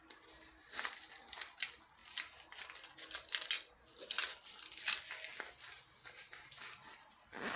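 Hand rustling and scraping against a nylon bag and its contents: irregular scratchy bursts, loudest about three and a half seconds in and again just before the end.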